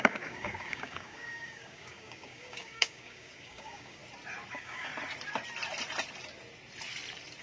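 Chickens clucking, with a few sharp clicks and knocks from things being handled.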